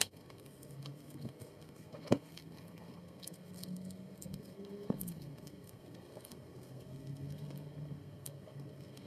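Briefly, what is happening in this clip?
Handling of a silicone rubber mold.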